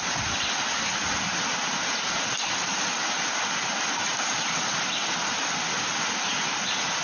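River water flowing: a steady, even rush, with a few faint short high ticks over it.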